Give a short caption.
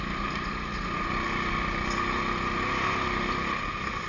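Go-kart heard from on board while lapping an indoor track: a steady motor drone whose pitch rises and falls with the driving, with a few brief high squeals.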